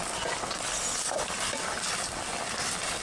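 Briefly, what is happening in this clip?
Frog meat and vegetables sizzling in a wok, stirred with a wooden spatula that clicks and scrapes against the pan.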